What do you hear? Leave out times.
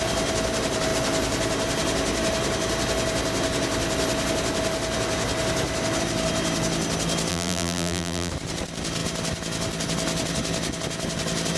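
Bell UH-1B Huey helicopter in flight, heard from inside the cabin: the steady whine of its turbine engine under the fast chop of the two-bladed main rotor.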